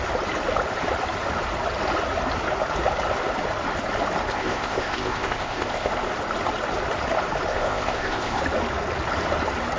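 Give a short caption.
Shallow rocky river running over stones, a steady rush of water.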